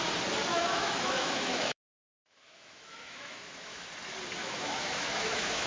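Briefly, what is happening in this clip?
Steady rushing background ambience of a busy indoor conservatory, with faint, indistinct voices.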